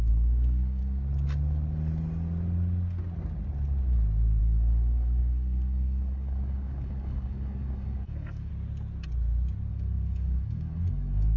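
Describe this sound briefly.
Toyota Celica ST202 GT's 2.0-litre 3S-GE four-cylinder engine heard from inside the cabin while driving. The revs rise and fall several times as it pulls through the gears.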